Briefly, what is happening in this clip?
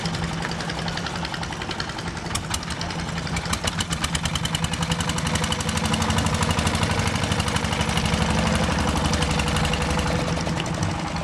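Small wooden fishing boat's engine running steadily with a fast, even chugging.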